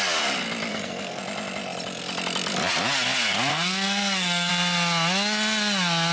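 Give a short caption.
Husqvarna 550 XP Mark II two-stroke chainsaw running and cutting through ash logs. The engine note rises and falls several times as the saw is revved and bears into the wood.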